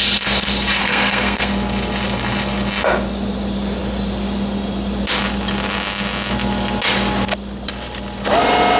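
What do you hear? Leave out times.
Power tool work: a small motor-driven tool runs in short spells, with a few sharp snaps in between.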